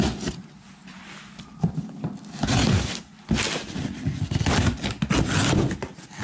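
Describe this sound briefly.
A cardboard box being opened and unpacked by hand: cardboard and tape scraping, kraft packing paper and plastic bags crinkling, and dull thunks as boxed and bagged metal rocker-arm parts are set down on a workbench.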